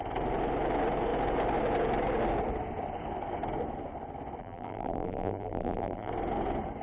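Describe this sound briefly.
Harbor Freight Predator 212cc single-cylinder four-stroke engine on a go-kart running under way, its speed and loudness rising and falling with the throttle as the kart is driven.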